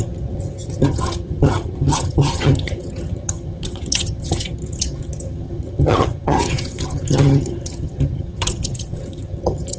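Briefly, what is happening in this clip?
China plates being handled and mashed fava beans (ful medames) spooned onto a porcelain plate: scattered clinks, knocks and soft wet scraping.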